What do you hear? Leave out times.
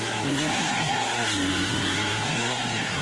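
KTM enduro motorcycle engine revved up and down over and over.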